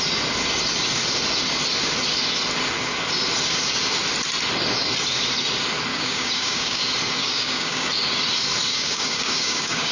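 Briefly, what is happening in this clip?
Steady machinery noise: a continuous hum with a hiss that swells and fades, and a few faint clicks.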